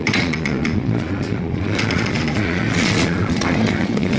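Rustling and scraping of people and a handheld camera brushing past a rough wooden board, with scattered small knocks and clicks.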